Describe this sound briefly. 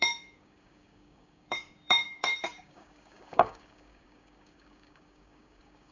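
Kitchen utensils clinking repeatedly against glassware, each clink ringing briefly.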